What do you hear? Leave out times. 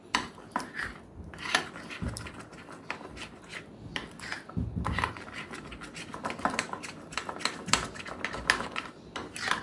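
Metal spoon stirring thick chocolate cake batter in a glass bowl, with irregular clinks and scrapes as it runs against the bowl's sides.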